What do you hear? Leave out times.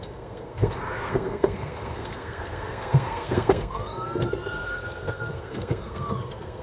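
Steady rushing outdoor background noise with scattered sharp knocks.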